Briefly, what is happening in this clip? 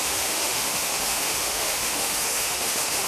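A long string of firecrackers going off in a dense, unbroken crackle of rapid sharp bangs.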